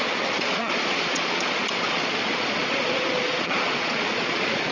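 Steady outdoor background hiss with a few faint clicks, the sharpest about halfway through.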